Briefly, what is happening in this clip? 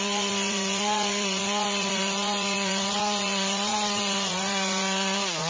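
Stihl two-stroke chainsaw ripping lengthwise along a log at full throttle.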